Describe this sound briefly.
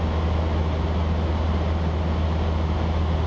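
Steady drone of a Cessna 152's four-cylinder Lycoming O-235 engine and propeller in flight, heard inside the cabin: a low, even hum with a wash of air and engine noise above it.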